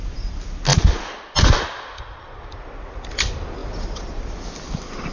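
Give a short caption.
Footsteps through forest undergrowth and brush.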